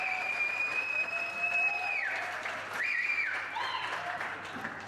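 Audience applauding, with a long high steady whistle-like tone over the clapping and two shorter ones later; the applause dies down near the end.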